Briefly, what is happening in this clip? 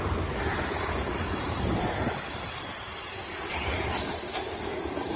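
Covered hopper cars of a freight grain train rolling past at track speed.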